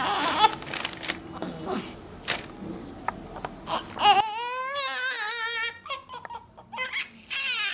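Newborn baby crying in short wails while its heel is pricked and squeezed for a blood sample. The first half is mostly rustling and clicks from handling. The clearest cries come from about halfway through.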